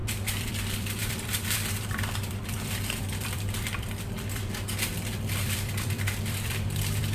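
Aluminium foil crinkling and crackling in irregular bursts as its edges are folded and crimped by hand around a baking tray to seal it, over a steady low hum.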